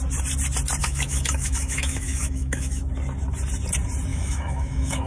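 Hands rubbing together, working in hand sanitizer: faint soft rubbing with scattered small clicks over a steady low hum.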